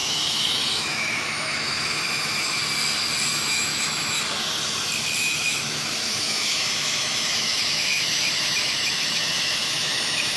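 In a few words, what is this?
industrial machinery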